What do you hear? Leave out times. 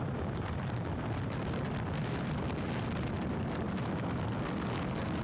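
Steady wind rushing over the microphone on a moving motorbike, with engine and road noise underneath.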